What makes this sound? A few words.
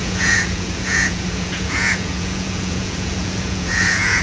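animal call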